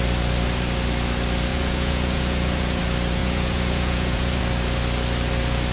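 Steady hiss with a low electrical hum underneath and nothing else: the bare noise floor of a silent film transfer.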